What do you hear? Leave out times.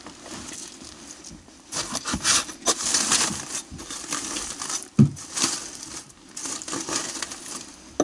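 Hands pulling at foil-wrapped chimney-pipe insulation and charred debris between wooden joists: rustling and crinkling.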